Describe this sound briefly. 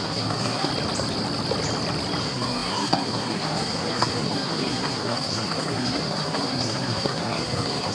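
Low, steady hiss of room tone with a faint continuous high-pitched whine and a fainter low hum; no distinct sounds stand out.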